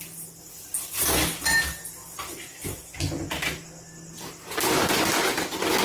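A plastic bag crinkling and rustling as a hand reaches in and pulls out dried noodles. There is a short bout about half a second in and a longer one near the end.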